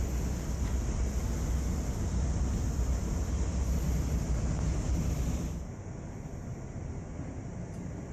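Steady ambient rumble and hiss with a heavy low rumble, dropping suddenly to a quieter hiss about five and a half seconds in.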